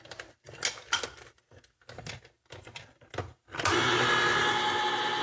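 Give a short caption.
Several light clicks and knocks as a tin can is fitted into an electric can opener.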